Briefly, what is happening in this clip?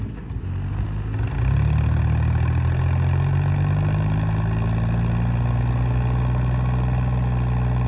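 Diesel tractor engines idling.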